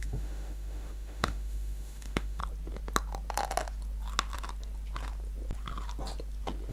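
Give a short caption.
Close-miked mouth biting and chewing a crumbly white piece.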